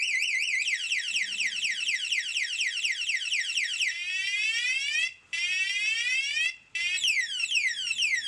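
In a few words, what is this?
alarm siren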